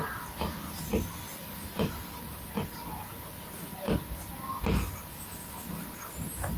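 Apple Pencil tip tapping and knocking on the iPad Pro's glass screen as strokes are laid down, a string of short, irregular taps with the heaviest knock, a dull thud, about four and a half seconds in.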